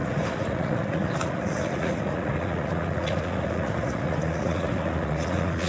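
Steady low rumbling hum of background noise, with a few faint mouth clicks of someone chewing food.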